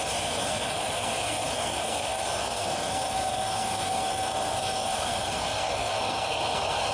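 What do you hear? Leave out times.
Electric balloon pump running steadily, a constant motor whine over a rush of air as it blows up a large balloon.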